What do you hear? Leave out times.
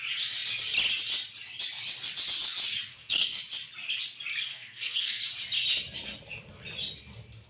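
A flock of caged budgerigars chattering, a dense, continuous stream of high chirps and warbles with only brief lulls.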